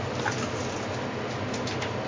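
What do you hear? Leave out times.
Handling noises from an iPad being taken apart: clicks, taps and clacks of fingers on its metal frame, LCD panel and connectors.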